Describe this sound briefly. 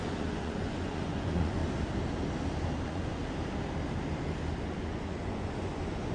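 Steady low engine drone from the passing cape-size bulk carrier and the small pilot boat beside it, with a humming tone that fades in and out, over a haze of wind and water noise.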